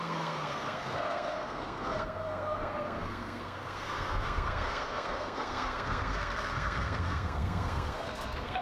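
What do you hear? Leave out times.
Small hatchback slalom car driven hard through a cone course, its engine note rising and falling as it accelerates and brakes between the cones.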